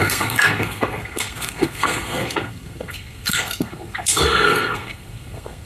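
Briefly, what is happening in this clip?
A person quietly chewing a mouthful of burger, with small wet clicks of the mouth scattered through it.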